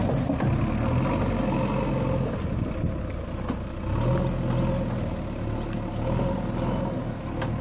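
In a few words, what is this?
tractor engine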